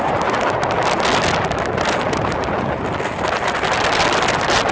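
Strong wind buffeting the microphone: a loud, steady rush of noise broken by rapid crackling gusts.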